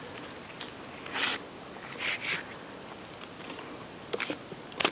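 Leaves and plant stems rustling in a few short bursts as brush is pushed aside and handled, with several sharp clicks near the end.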